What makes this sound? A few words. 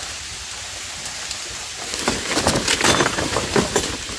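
handling noise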